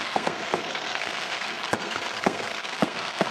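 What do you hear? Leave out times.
A 49-shot 30 mm fan cake of consumer fireworks firing non-stop with crackling crossette and mine effects.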